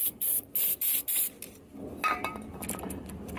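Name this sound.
aerosol spray can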